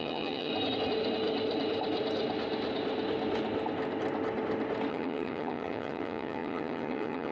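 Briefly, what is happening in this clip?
Singer C5605 computerized sewing machine running steadily at speed, its motor humming as the needle stitches a decorative pattern into fabric.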